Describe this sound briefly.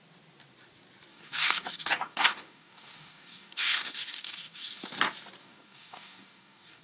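Paper sketchbook pages being turned and handled by hand.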